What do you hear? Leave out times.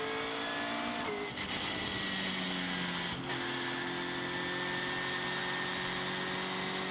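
Westfield sports car's engine heard onboard under hard driving. Revs are held high.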